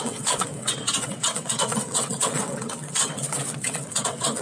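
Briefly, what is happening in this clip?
Horse-drawn cart rattling and clattering over a rough gravel road: a fast, irregular run of clicks and knocks from the cart and its harness.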